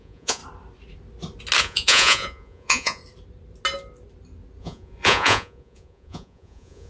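A metal spoon clinking and scraping against ceramic bowls as cooked rice is scraped out of a rice bowl into a large bowl of soup. Scattered clinks and scrapes, the loudest a quick pair of sharp clinks about five seconds in.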